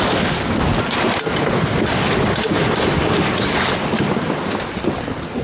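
Wind buffeting the microphone and sea water rushing along the hull of a sailboat under way, with scattered light knocks and clicks.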